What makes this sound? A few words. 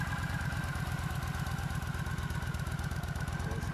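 motorcycle engine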